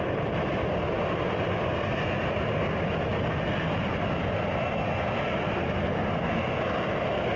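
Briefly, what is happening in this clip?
F-35B in STOVL lift mode, its F135 jet engine and shaft-driven lift fan running together in a loud, steady roar that holds an even level.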